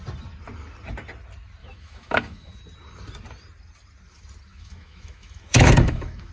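JCB 3DX backhoe loader's glass cab door: a sharp latch click about two and a half seconds in as it opens, then the door slammed shut with one loud bang near the end. A low steady rumble runs underneath.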